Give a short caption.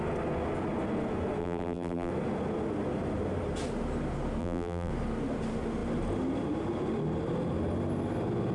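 Interior of a 2015 Nova Bus LFS city bus under way: engine and drivetrain running steadily, climbing in pitch several times as the bus accelerates through its gears. A high whine rises and falls with it, and the cabin gives occasional sharp rattles.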